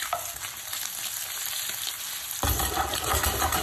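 Cubes of sheep's tail fat sizzling in a frying pan as they render down, with a wooden spoon stirring and clicking through them at first. About two and a half seconds in, the sizzling turns louder and fuller.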